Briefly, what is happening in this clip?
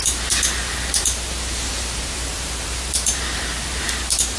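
Computer mouse clicking as checkboxes are ticked in software: about eight quick clicks, each a sharp press and release.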